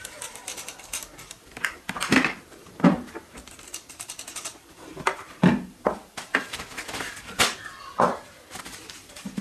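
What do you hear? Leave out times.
Paper towel rubbing and crinkling over a motorcycle helmet's shell and visor, with scattered sharp clicks and knocks from handling the helmet.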